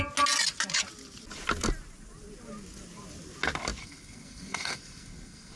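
Serving utensils and dishes clinking and knocking while food is dished onto plates: a quick cluster of clatter about half a second in, then single knocks spaced a second or so apart.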